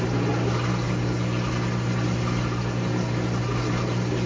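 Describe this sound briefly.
Top-loading agitator washing machine running with a steady, even hum.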